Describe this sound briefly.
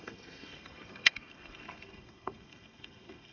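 A cast with a baitcasting rod and reel.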